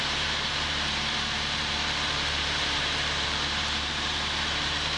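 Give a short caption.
A Cessna 172P's four-cylinder Lycoming engine and two-blade propeller droning steadily in flight, heard inside the cabin together with air rushing over the airframe. The engine note holds an even pitch throughout.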